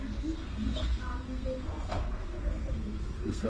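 Indistinct speech: people talking over a steady low rumble.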